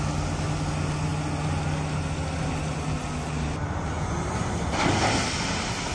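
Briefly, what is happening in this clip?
Heavy diesel engines of a Caterpillar mining haul truck and wheel loader running steadily, the engine note shifting a couple of times.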